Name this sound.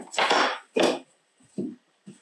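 jute fibres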